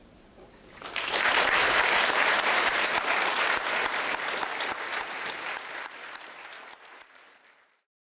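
Audience applauding. The clapping breaks out about a second in, after the orchestra's final chord has died away, slowly thins, and is cut off suddenly near the end.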